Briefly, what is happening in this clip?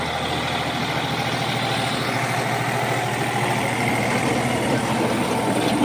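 Eicher 485 tractor's three-cylinder diesel engine running steadily under load while a Soil King rotavator's spinning blades churn dry soil, a dense mechanical clatter with occasional sharp ticks.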